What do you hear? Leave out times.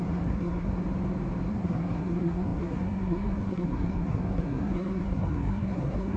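Steady cabin noise inside a Boeing 737 in flight on its descent: an even drone of the jet engines and rushing air, with a constant low hum.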